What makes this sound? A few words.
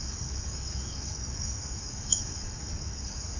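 computer mouse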